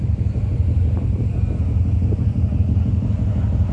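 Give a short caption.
Steady low rumble of a ferry under way, its engines droning.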